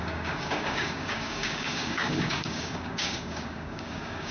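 Soft rustling with scattered small clicks and knocks as things are handled and rummaged through, with one sharper click about two and a half seconds in.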